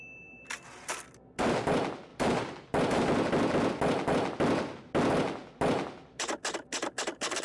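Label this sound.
typewriter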